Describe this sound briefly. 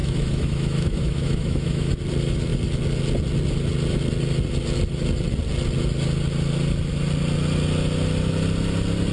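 Honda SP1 (RC51) 1000 cc V-twin engine running under way at fairly steady revs.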